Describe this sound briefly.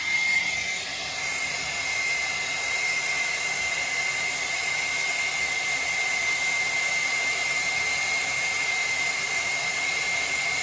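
Hose-fed plumber's torch flame burning steadily with a rushing hiss and a steady high whistle while it heats a brass tub-spout fitting for soldering.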